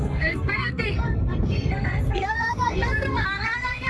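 People's voices talking, over a steady low rumble.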